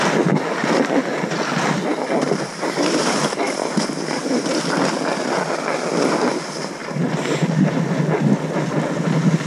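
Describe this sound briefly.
Skis hissing and scraping over snow during a downhill run, a steady rushing that swells and eases with the turns.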